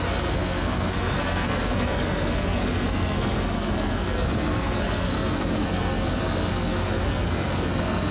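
Steady low mechanical rumble of running machinery, unchanging, with no distinct knocks or clatter of logs.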